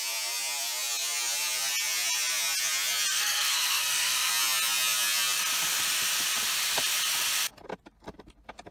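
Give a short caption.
Makita 115 mm angle grinder running steadily, cutting through a steel motorcycle brake rotor.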